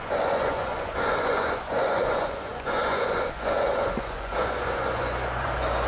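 A person breathing close to the microphone, soft even breaths in and out about one every second. A faint low steady hum comes in about four and a half seconds in.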